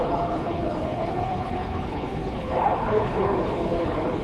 Nord, Saint Louis, Senegal - Fisherman's Village
Standing at the corner of the island facing the archipelago and the Fisherman's Village, this recording was taken at midnight. There was a huge crescent moon overhead. There were dozens of sleeping dogs lying all around me in the sand. There was a breeze coming off the ocean. In the recording you can hear all of the prayers from different mosques on the archipelago. Recorded with a Zoom H4.